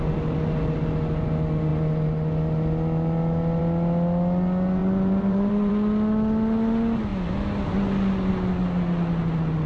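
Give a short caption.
Sport bike engine running at steady revs while riding, with wind rush on the microphone.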